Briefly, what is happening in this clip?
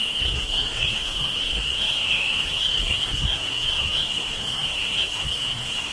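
Dense insect chorus: many overlapping high chirps blending into one continuous shrill trill, with a faint low rumble underneath.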